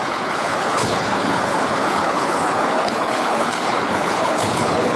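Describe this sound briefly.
Ice hockey in play: a steady rush of skates on the ice.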